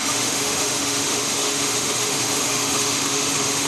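Small engine of a portable hydraulic power pack running steadily, with a fast, even pulse. It feeds the hydraulic rerailing equipment. The drone gets slightly louder and shifts in tone about a third of a second in.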